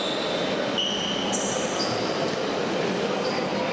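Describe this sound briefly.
Athletes' shoes squeaking on an indoor court floor: a string of short, high squeaks at shifting pitches over steady hall noise.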